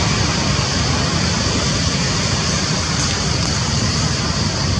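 Steady outdoor background noise: a low rumble under an even, high hiss, with a few faint ticks about three seconds in.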